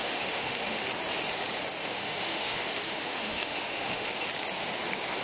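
Mountain stream rushing over rocks: a steady, even wash of water noise.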